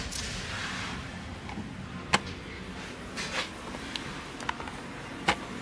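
Handling noise: a brief rustle, then a few sharp clicks and knocks, the loudest about two and five seconds in, over a low steady hum.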